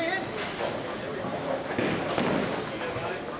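Bowling alley with people talking in the background, and a bowling ball set down on the wooden lane partway through, rolling toward the pins with a steady rumble.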